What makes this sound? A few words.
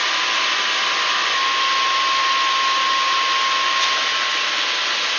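miter saw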